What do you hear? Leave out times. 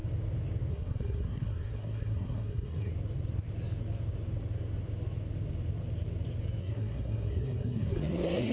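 Turbocharged 2007 Ford Mustang V6 engine idling with a steady low rumble.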